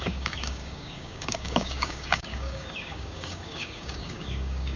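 Metal utensil stirring thick batter in a plastic bowl, with a few sharp clicks of it against the bowl in the first half. Birds chirp in short falling calls in the second half.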